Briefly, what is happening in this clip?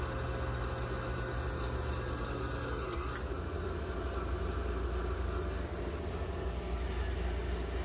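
J2Fab Cobra high-output alternator spinning on a test bench and charging through its external regulator, with a steady hum from the bench drive and a whine.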